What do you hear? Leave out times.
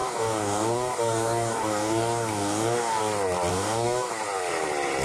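Two-stroke petrol chainsaw ripping a log lengthwise along the grain.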